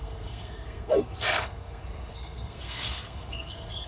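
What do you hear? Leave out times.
A small paper packet of cement being torn open and the powder poured onto a sand pile.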